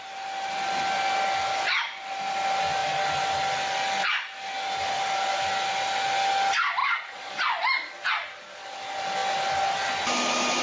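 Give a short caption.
Handheld hair dryer blowing steadily while a small puppy barks at it several times in short bursts.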